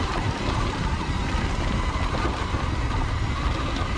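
Sur-Ron electric dirt bike riding down a dirt trail: a steady electric-drive whine over the low rumble of wind and tyres on the dirt.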